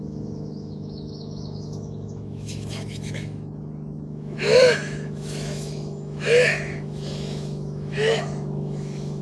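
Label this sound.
gasping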